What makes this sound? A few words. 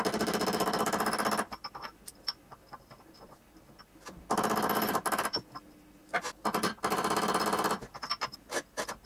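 metal file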